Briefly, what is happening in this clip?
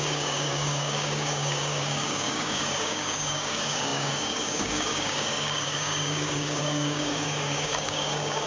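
Dyson DC15 upright vacuum cleaner running steadily: a constant high-pitched motor whine over a rush of air, with a lower hum that drops away and comes back a few times.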